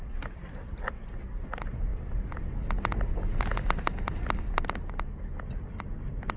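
Ford Ranger pickup driving slowly over a rough dirt track, heard from inside the cab: a steady low engine and tyre rumble with frequent short clicks and rattles from the bumpy ride.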